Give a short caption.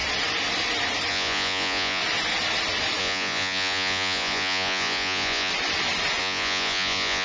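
Band sawmill blade cutting lengthwise through a waru gombong log.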